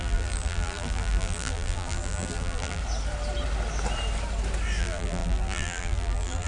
berlin, paul linke ufer - ambience at the Landwehrkanal
a warm Sunday early afternoon at the Landwehkanal, many people are out on the streets and in parks. at the other side of the canal is a flee market, the drone of a generator, a higher pitched sound of unclear origin, the murmur of many voices, bird's activity in the foreground.
(SD702, DPA4060)
Berlin, Germany, 19 October 2014